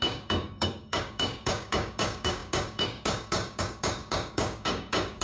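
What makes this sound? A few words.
hammer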